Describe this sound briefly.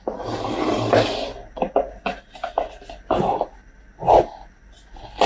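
Foil lid of a paper instant-noodle cup being pulled back and handled.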